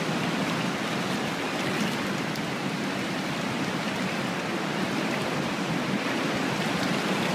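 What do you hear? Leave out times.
Rapids of Cato Falls on the Manitowoc River rushing at moderate-to-high flow.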